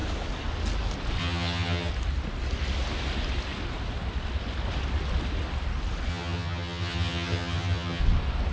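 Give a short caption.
Wind buffeting the microphone on an open estuary shore.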